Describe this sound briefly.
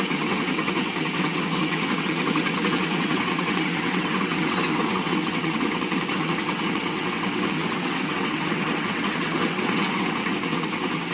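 A C5 Chevrolet Corvette's V8 idling steadily.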